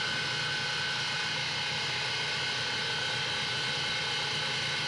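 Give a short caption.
Angle-grinder electric outboard motor running steadily at half throttle, a loud unchanging whine, drawing about 80 amps through its power inverter.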